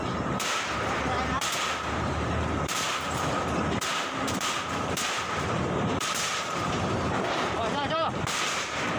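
Crowbar and sledgehammer blows on a wooden-framed panel as it is broken apart: about a dozen sharp bangs at irregular intervals, roughly one a second, over steady street traffic.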